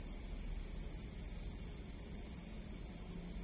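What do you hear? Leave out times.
Night insect chorus: a steady, high-pitched trill that does not let up.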